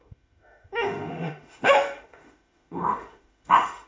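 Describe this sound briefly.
English Mastiff puppy barking.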